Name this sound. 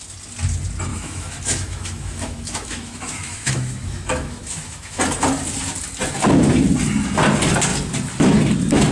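metal door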